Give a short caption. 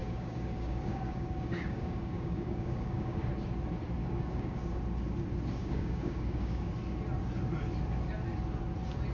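Taiwan Railways EMU700-series electric commuter train heard from inside the car: steady motor hum and wheel rumble with clicks over rail joints as it runs into a station.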